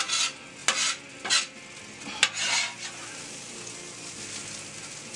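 Metal spatula scraping across a steel flat-top griddle, about four quick scoops in the first three seconds as grilled peppers and onions are lifted off, over the steady sizzle of food frying on the griddle.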